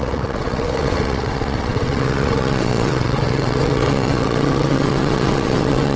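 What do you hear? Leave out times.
Motorcycle engine running while riding, over a steady rush of wind and road noise.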